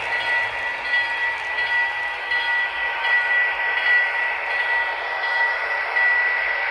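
Sound-equipped HO scale Broadway Limited GP20 model diesel locomotives running past: a recorded diesel engine sound with a steady high whine from the onboard speakers, mixed with the rolling of the train on the track.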